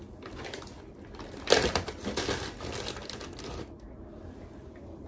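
A zip-top plastic bag crinkling as it is handled, in irregular bursts for about four seconds, loudest a little past a second in.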